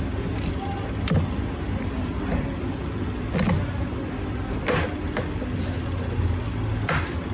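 Plastic model-airplane parts handled and fitted together on a wooden worktable: four sharp clicks and knocks, the first the loudest, over a steady low hum.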